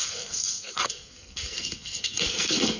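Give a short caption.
Hands handling small plastic containers: prying and twisting plastic lids off and squeezing soft plastic bottles. It comes as irregular crinkling and scraping, with a few sharp clicks.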